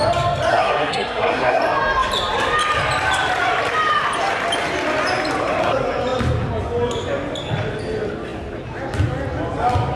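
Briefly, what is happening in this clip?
Live basketball game in an echoing gymnasium: the ball bouncing on the hardwood court in repeated thuds, under a steady mix of shouting players and spectators.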